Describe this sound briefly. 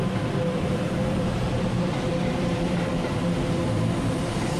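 Kintetsu limited express train running out along the station platform.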